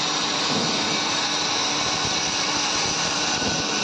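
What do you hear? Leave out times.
Woodtech HB-600R band saw running, its blade cutting a curve through a wooden board: a steady, loud machine noise.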